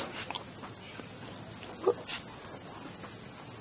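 A steady, high-pitched, rapidly pulsing insect trill that runs on without a break.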